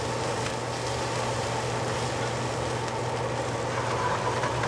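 Minced garlic and shallots sizzling steadily in very hot vegetable oil in a sauté pan while being stirred, with a steady low hum underneath.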